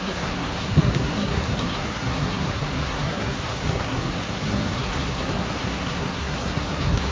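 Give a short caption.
Steady rain falling on a lawn and trees, an even hiss throughout. A few soft thumps stand out.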